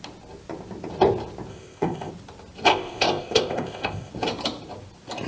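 Metal pick tool prying at the small plastic retaining clip on a hood gas strut's ball-joint end: a string of faint clicks and scrapes as the clip is worked loose.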